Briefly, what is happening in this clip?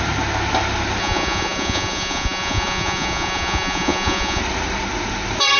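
Heavy diesel earthmoving machinery running.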